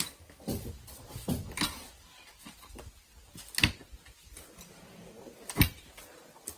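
Two-handled manual post-hole digger being driven into the soil: sharp thuds at irregular intervals, the loudest about three and a half and five and a half seconds in.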